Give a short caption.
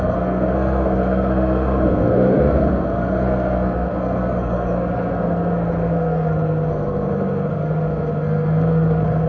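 Lada Niva's engine running at low revs as the car moves slowly, its pitch drifting up and down.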